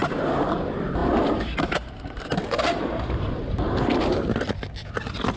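Skateboard wheels rolling on a concrete bowl with a steady rumble, broken by sharp clacks of the trucks and board, with a quick run of clacks near the end.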